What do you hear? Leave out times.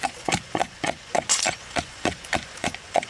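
Wooden pestle pounding chilies and salt in a deep wooden mortar.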